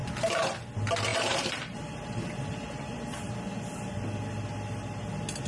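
Drink-making at a cafe counter: two short rattling noises about half a second and a second in, then a low steady hum.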